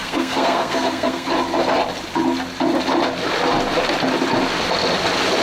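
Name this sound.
stone fill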